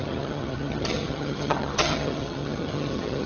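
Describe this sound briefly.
Sharp clacks of wooden chess pieces being set down on the board and the chess clock being pressed, a few times and mostly in quick pairs, over a steady room hum.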